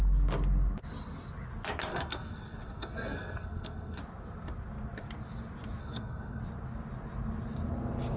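Scattered light clicks and taps of hand tools and braided oil lines against metal while the adapter is worked into place under the engine, over a steady low hum. A heavy low rumble fills about the first second.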